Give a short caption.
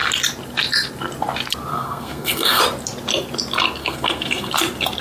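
Close-miked eating of Korean snack food: a person biting and chewing.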